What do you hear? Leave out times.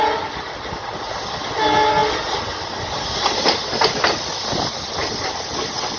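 Passenger train running, wheels rumbling and clacking over the rails.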